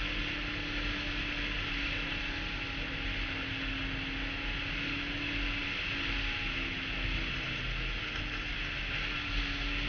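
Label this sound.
snowmobile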